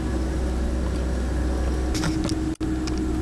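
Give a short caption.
Scattered light clicks and taps over a steady low hum.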